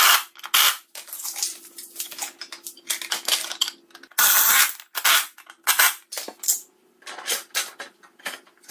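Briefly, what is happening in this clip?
Irregular metallic clanks and knocks as a square-tube steel frame and its wheels are handled and fastened.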